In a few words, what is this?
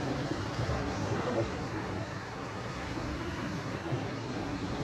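surf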